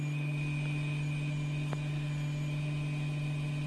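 Steady electrical hum of a powered-up CHMT36VA desktop pick-and-place machine at rest, with one faint tick about halfway through.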